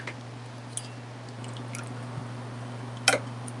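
Light clicks and taps of a freshly soldered silver-plate flatware bud vase being handled, with one sharper click about three seconds in, over a steady low hum.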